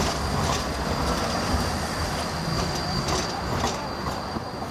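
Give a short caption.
Basel tram no. 306, a Siemens Combino, coming closer and passing.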